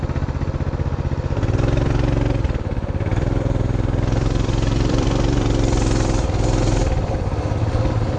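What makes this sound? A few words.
motorcycle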